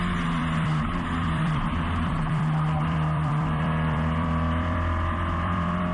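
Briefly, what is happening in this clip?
1977 Lola T440 Formula Ford's 1600 cc Ford Kent four-cylinder engine heard onboard at full race pace. It holds steady high revs.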